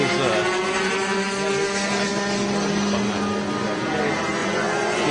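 Rotax two-stroke racing kart engines running at speed around the track, heard as a steady drone whose pitch shifts slightly as the karts pass.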